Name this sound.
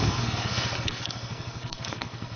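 ATV engine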